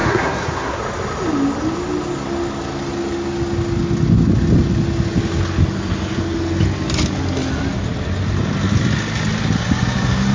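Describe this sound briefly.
A Transport for Wales Class 175 diesel multiple unit passes over the level crossing.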